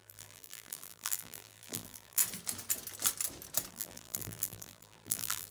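Footsteps hurrying down a carpeted staircase. Uneven thuds and knocks, about two or three a second, begin about a second in.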